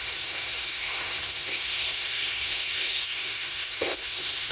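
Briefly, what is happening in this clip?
Seasoned shrimp sizzling in hot oil in a nonstick pan with diced onions and bell peppers as more shrimp are laid in. The steady frying hiss is broken by scattered clicks and taps.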